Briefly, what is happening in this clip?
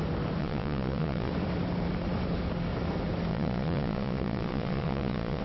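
Motorcycle engine pulling away and running on.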